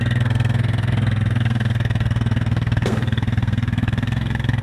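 Four-wheeler ATV engine idling steadily with a fast, even pulse, and a single short click about three seconds in.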